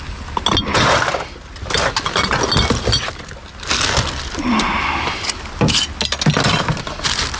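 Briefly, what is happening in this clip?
Glass bottles clinking and knocking against other bottles and cans as they are handled and set into a boot full of recyclables, with rustling of cardboard and plastic bags in between.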